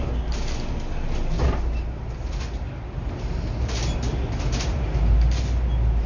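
Steady low rumble of a city bus's engine and road noise heard from inside the passenger cabin, with a few light rattles and creaks from the bus's interior fittings.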